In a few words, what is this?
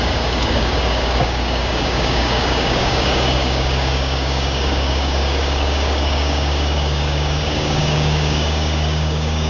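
turboprop aircraft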